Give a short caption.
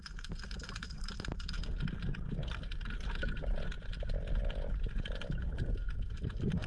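Underwater sound heard through an action camera's waterproof housing: a steady low rumble of moving water with many scattered small clicks and knocks.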